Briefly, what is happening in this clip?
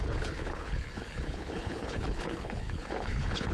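Mountain bike riding downhill on a dirt forest trail: wind rumbling on the camera microphone, tyres rolling over dirt and roots, and frequent clicks and knocks from the bike over bumps.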